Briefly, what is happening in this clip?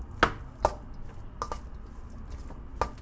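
A utensil stirring and mashing a thick baked-potato filling of potato, butter, sour cream, cheese, bacon and onions in a pan.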